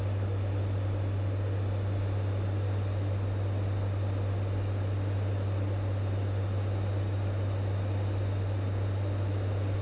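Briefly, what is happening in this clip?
ATR 72-500's turboprop engines and six-bladed propellers droning steadily in flight, heard inside the cockpit: a loud, unchanging deep hum with one strong low tone.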